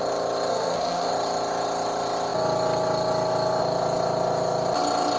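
Vacuum pump running steadily to hold a granite seam setter's suction cups to the countertop, a constant motor hum that shifts slightly in level and tone about two and a half seconds in and again near the end.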